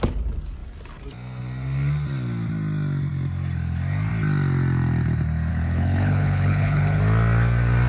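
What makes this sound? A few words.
dirt bike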